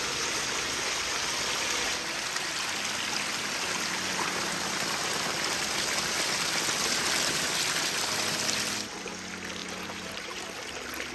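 Water of a backyard pondless waterfall spilling over rocks and running down a shallow stream in a steady rush. About nine seconds in it turns somewhat quieter.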